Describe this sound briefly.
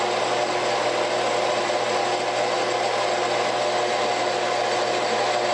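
Metal lathe running at a raised speed, a steady whine of several held tones over a machining hiss. A homemade cone-cutting attachment is fed slowly through a light finishing cut on aluminium round stock.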